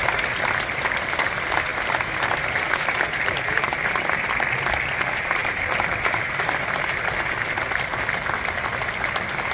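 Large audience in an open-air amphitheatre applauding steadily at the curtain call of an opera, a dense unbroken wash of many hands clapping.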